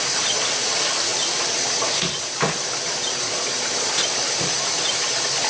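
Hot degreaser solution in a steel drum churning and bubbling steadily as compressed air is blown through it to agitate the bath, like a big old stew pot going. Two short knocks come about two seconds in.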